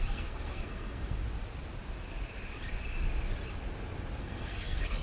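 Wind rumbling on the microphone, with faint high chirps about three seconds in and again near the end.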